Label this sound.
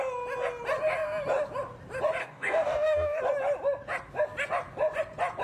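dog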